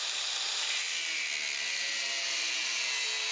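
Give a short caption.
Angle grinder with a thin cut-off (zip) disc cutting through 3/16-inch steel angle iron.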